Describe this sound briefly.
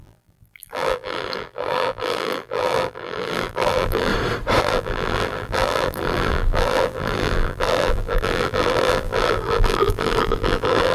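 A man panting heavily.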